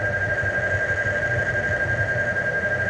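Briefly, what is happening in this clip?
A steady, unbroken high-pitched tone with a weaker lower tone and a low wavering hum beneath, at an even level throughout.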